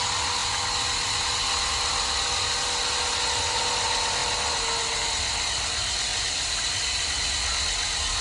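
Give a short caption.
Small electric motors and gearing of a motorized LEGO Technic 8043 excavator whining as they drive its arm, boom actuators and slewing, the pitch shifting as each function starts and stops.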